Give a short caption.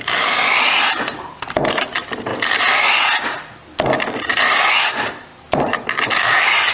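Aluminium Amal Monoblock carburettor's inlet flange rubbed back and forth face down on 180-grit wet-and-dry paper over a glass board, lapping the O-ring sealing face flat: a steady abrasive scraping.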